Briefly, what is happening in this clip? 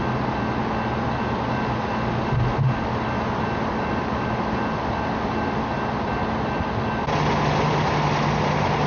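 Heavy diesel engines idling steadily.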